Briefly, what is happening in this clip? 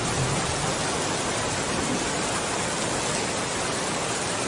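Steady rain falling.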